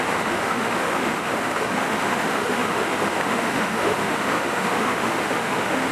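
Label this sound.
stream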